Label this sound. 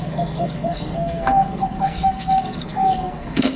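drill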